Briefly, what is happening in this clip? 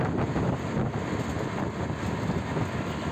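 Steady road and engine noise of a vehicle driving through city traffic, with wind buffeting the microphone.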